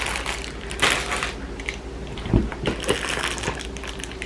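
Clear plastic packaging crinkling in bursts as it is handled and opened, with one soft thump a little past halfway.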